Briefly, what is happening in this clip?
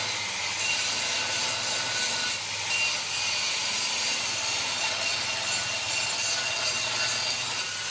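Handheld angle grinder grinding steel.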